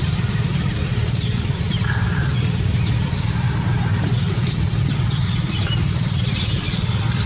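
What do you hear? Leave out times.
A steady low rumble, like a motor or distant traffic, with faint bird chirps scattered throughout.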